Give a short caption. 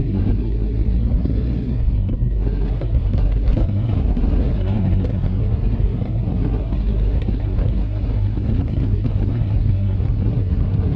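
BMW R1200GS boxer-twin engine running under way, with heavy wind rush on the microphone.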